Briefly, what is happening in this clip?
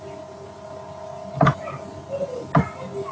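Computer mouse clicking: seven sharp single clicks at irregular intervals, with a longer gap before the last one, over a steady faint electrical hum.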